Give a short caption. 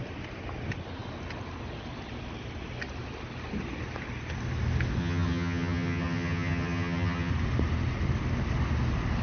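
Street traffic on a snowy, slushy road: cars driving past, their tyres hissing on the wet surface.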